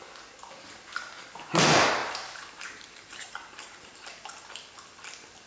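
One loud thump about one and a half seconds in, something knocked or set down on the table, fading over most of a second. Then faint crinkles and small clicks as a ketchup sauce packet is handled and squeezed.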